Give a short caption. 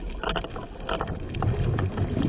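A scuba diver breathing through a regulator, heard underwater.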